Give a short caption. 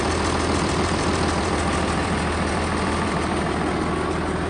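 International 1066's turbocharged six-cylinder diesel idling steadily.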